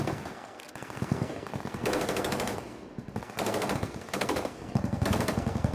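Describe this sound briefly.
Belt-fed machine guns firing long, rapid automatic bursts, almost without a break.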